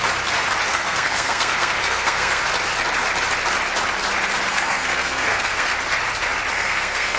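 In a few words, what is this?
applause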